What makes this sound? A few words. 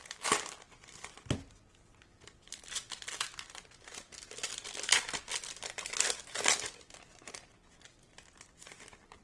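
card pack wrapper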